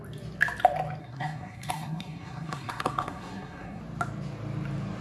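Thick beetroot milkshake poured from a mixer jar into a tall glass, splashing and dripping as the glass fills, with a couple of sharp ticks about a second in.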